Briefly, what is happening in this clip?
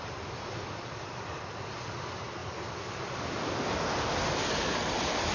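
Sea waves breaking and washing up the shore.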